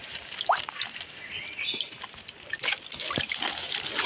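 Water dripping and splashing off a mesh fishing net in a shallow stream, sparse drips at first, then a denser run of splashes and trickling from about three seconds in as the net is lifted out of the water.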